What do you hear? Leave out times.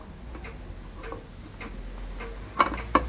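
Light, irregular metallic clicks and taps of a small adjustable spanner being fitted to a fitting on a copper model steam engine, its jaws too wide to grip the nut.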